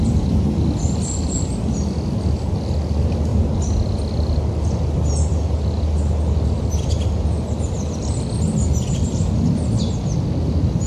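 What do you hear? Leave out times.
Birds chirping and twittering in many short, high calls throughout, over a steady low background rumble of outdoor noise.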